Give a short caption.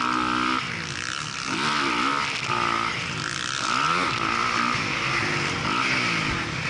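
Motocross dirt bike engine, heard from on board, revving up and down again and again as it is ridden hard around the track.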